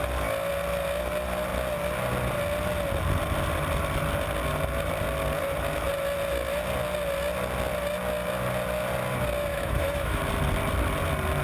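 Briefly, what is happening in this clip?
Winged dirt-track sprint car's engine running hard at racing speed, heard from on board.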